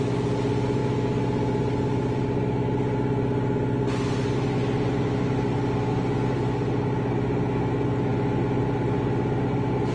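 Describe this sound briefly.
A 5-gallon bottled-water filling machine running: a steady hum of its pumps and motors.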